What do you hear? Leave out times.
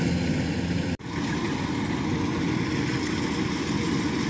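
Diesel engine of heavy rice-harvesting farm machinery running steadily with a constant low hum.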